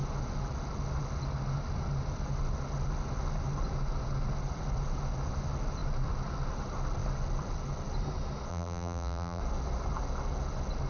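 Car driving along a dirt road, heard from inside the car: a steady low engine hum under an even rumble of tyres on the unpaved surface.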